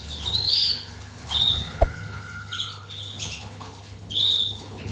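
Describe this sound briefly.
A roomful of canaries let loose from their cages, calling in short, sharp chirps again and again with wings fluttering in between.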